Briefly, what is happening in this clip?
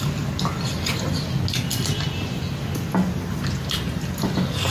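Close-up eating sounds: fingers squishing rice and curry on a plate, with chewing and wet mouth clicks scattered throughout, over a steady low hum.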